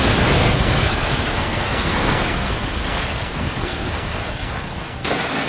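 A loud, steady rushing hiss with no tune or voice in it, like heavy rain or rushing water. It starts abruptly just after the beginning and cuts off shortly before the end.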